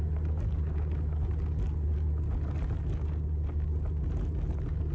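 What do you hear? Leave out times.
Motorcycle running steadily on the move: a loud, low, unbroken rumble.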